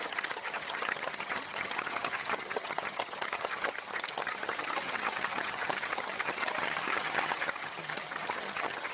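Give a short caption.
Stadium crowd applauding steadily, many hands clapping without a break.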